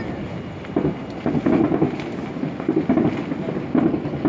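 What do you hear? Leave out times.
Fireworks display.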